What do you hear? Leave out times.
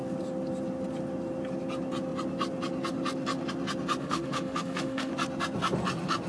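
English bulldog panting hard and fast with its tongue out, a quick, even rhythm of breaths that keeps up throughout, over a steady hum inside a car.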